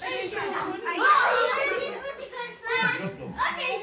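Young children's voices in play, calling out and vocalising without clear words, with a hiss at the start and a loud rising-and-falling cry about a second in.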